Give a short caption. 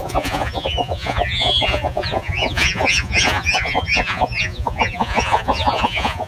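Domestic fowl calling: a busy mix of clucks and high-pitched peeps in many short, overlapping calls, with small clicks and scuffs among them.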